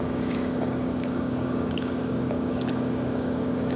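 A steady low machine hum, with scattered faint small clicks and snaps from small hands splitting open fresh pea pods.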